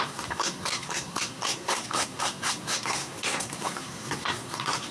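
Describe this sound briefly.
A foam ink blending tool swiped in quick, even strokes against the edges of a sheet of paper to ink them.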